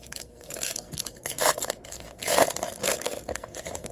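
Plastic trading-card pack wrapper crinkling and crackling in the hands as a pack of football cards is opened. The crackles are irregular and come in bursts, loudest about one and a half and two and a half seconds in.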